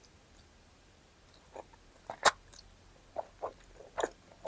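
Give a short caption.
Close-miked chewing of chewy wide starch noodles (wide Chinese glass noodles and bunmoja) in Buldak hot sauce: quick runs of wet, sticky mouth clicks and smacks.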